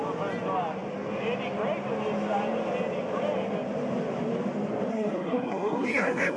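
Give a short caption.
Several sprint cars' V8 engines racing on a dirt oval. Their pitches rise and fall as the throttles open and close through the turns.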